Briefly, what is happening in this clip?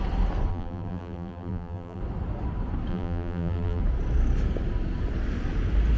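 Steady outdoor city ambience: a low rumble of road traffic and wind.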